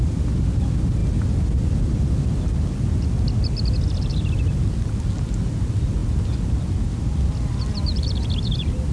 Praia do Barril, Portugal - Praia do Barril beach
Praia do Barril is a long beach island. This recording was made on the side facing land, there are no waves and as a result it's quieter than the other side. You can hear birds and small fish splashing in the water near the shore. As it is also close to Faro airport you can hear an airplane at the beginning and end of the recording.
Recorder - Zoom H4N. Microphones - pair of Uši Pro by LOM